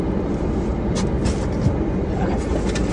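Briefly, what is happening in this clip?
Steady low hum of a car idling, heard inside its cabin, with a few light clicks and rustles of things being handled.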